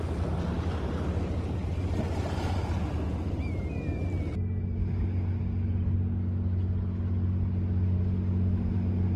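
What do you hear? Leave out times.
A boat's engine running at a steady drone.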